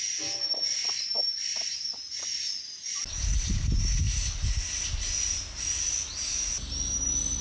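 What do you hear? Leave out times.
Insects chirping in a steady, high-pitched, pulsing chorus.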